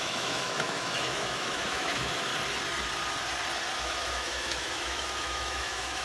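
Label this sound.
robot vacuum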